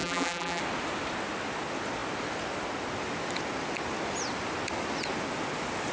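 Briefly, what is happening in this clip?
Steady outdoor hiss with a few sharp clicks and some short high chirps.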